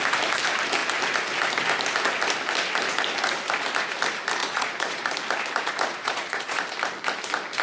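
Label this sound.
audience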